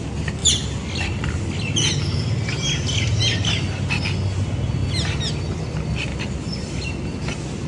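Small birds chirping in the background: a scatter of short, high, quick sweeping chirps throughout, over a faint low hum.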